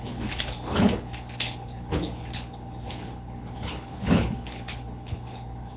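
Plastic Beyblade parts handled and fitted together in the hands, giving a few soft clicks and knocks over a faint steady hum.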